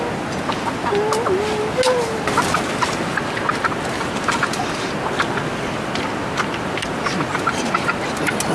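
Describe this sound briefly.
Domestic chickens clucking, with short calls repeated many times. There are a few sharp clicks among them.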